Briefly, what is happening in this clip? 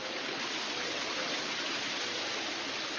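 Small forest stream running steadily over rocks.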